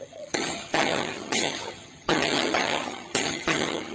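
Hand-swung whips cracking hard against a paved lane, several people at once, about eight loud, irregularly spaced bangs like firecrackers, each trailing off with a short echo.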